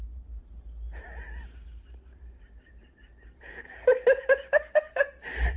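A person laughing in quick, repeated ha-ha pulses, in two runs in the second half, after a short breathy sound about half a second in.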